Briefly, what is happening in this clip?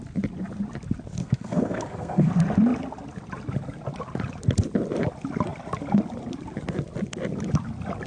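Muffled underwater sound from a submerged camera: a low, wavering rumble of moving water and bubbles as a swimmer moves close by, with scattered sharp clicks.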